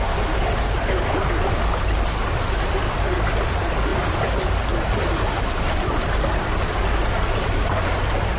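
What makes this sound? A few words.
background noise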